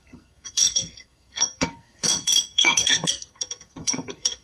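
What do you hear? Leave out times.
Metal spoon clinking and scraping against the inside of a glass olive jar as olives are fished out: irregular clusters of short clinks with a brief glassy ring.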